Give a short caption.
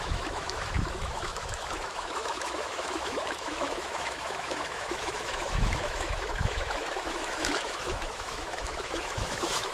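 Fast-flowing river water rushing, with irregular low rumbles.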